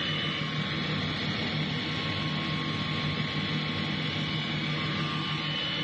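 DLG135 single-screw floating fish feed extruder running steadily under load as it turns out puffed pellets: an even machine hum with a constant whine from its electric motor and screw.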